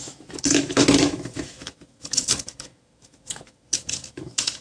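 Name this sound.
prying tool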